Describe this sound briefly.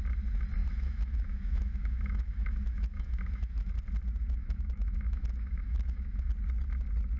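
Strong gusty wind buffeting the microphone in a low, loud, continuous rush, over the steady rolling and drivetrain hum of a Strada velomobile riding at speed.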